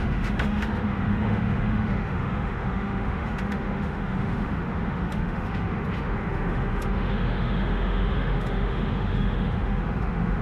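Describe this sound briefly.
Steady hum of a parked car running, heard from inside the cabin, with scattered light clicks of a plastic fork against a takeout container.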